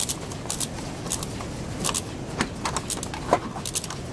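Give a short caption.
Irregular clicks, clacks and knocks of hard parts as a spring-return air hose reel is handled, turned over and taken apart, over a steady low background hum.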